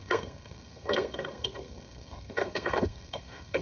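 A quiet room with a few sharp small clicks and taps at irregular moments: a single click early, then short clusters of clicks about a second in and again near three seconds.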